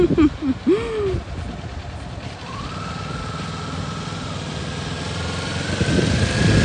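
Kawasaki Ninja 400's parallel-twin engine running as the motorcycle rides slowly closer, its sound getting steadily louder over the last few seconds with a slight rise in pitch.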